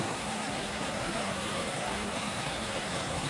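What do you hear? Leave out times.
Waterfall running: a steady rush of water cascading down stepped rock ledges.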